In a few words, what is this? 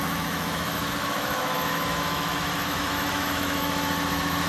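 excavator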